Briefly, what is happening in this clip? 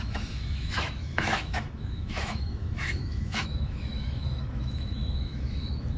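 Metal spoon stirring and scraping flour against a wooden bowl.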